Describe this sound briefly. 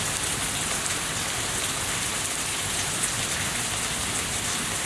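Steady heavy rain falling and running off a house.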